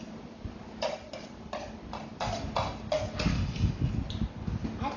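Chopsticks and spoons clicking and clinking against ceramic bowls and plates while people eat, over a steady low hum, with a short voice sound near the end.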